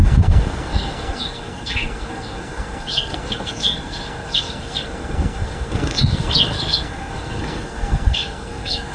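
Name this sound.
songbird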